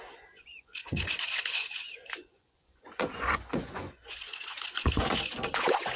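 Handling noise of a small sea bass being unhooked from a lure with pliers: two stretches of rattling and rustling with sharp clicks, separated by a short quiet gap.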